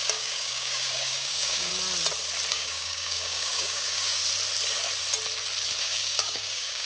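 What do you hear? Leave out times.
Pieces of goat meat frying in hot oil in a pot for curry goat, with a steady sizzle, stirred with a spoon that clicks against the pot now and then.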